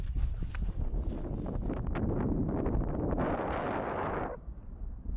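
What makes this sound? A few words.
wind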